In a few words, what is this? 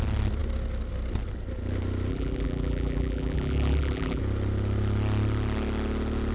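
motorcycle engine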